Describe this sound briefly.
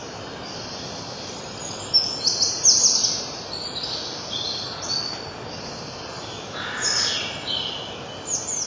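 Small songbirds calling in woodland: scattered short, high chirps and twittering notes over a steady background hiss.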